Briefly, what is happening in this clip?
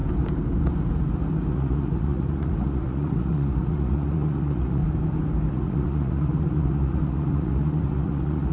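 Airbus A321 jet engines heard from inside the passenger cabin.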